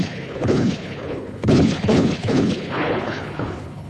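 A burst of gunshots: about six sharp shots in quick succession over some three seconds, each with an echoing tail, dying away toward the end.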